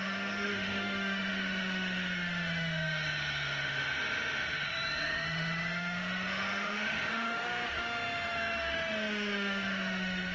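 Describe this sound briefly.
Motorcycle engine under way, its pitch rising and falling again and again as the rider opens and closes the throttle through the bends, over a steady rush of wind.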